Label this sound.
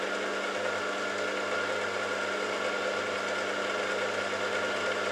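milling machine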